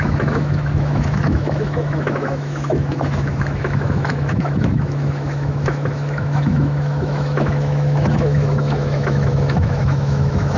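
A boat engine idling with a steady low hum, with scattered light knocks and clicks as a handline is hauled in over the side of the boat.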